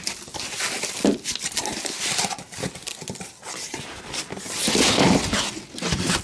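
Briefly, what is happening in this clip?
A cardboard case of trading-card boxes being torn open and handled.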